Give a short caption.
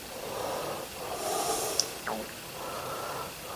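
A man breathing steadily through his nose close to the microphone, about six soft breaths.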